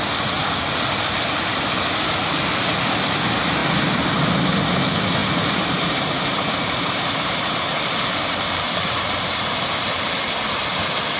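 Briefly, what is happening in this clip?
Water from a tiered stone fountain spilling over its rims and splashing into the basin, a steady rush.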